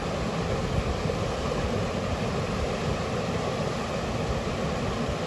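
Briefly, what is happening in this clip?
Steady rush of river water, with wind buffeting the microphone.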